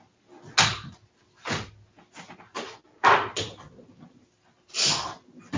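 A scatter of about eight irregular knocks, clatters and brief rustles, like objects being handled and set down, in a small room over a faint steady hum; the loudest knocks come about a second in and just past three seconds.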